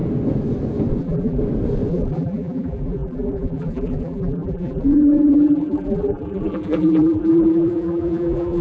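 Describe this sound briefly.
Toei 5300 series subway train from inside the car, running through the tunnel: steady rumble of wheels on rail with a few sharp clicks.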